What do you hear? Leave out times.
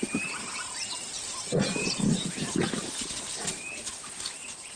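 Lions growling and snarling in short, rough bursts at a kill, in two clusters.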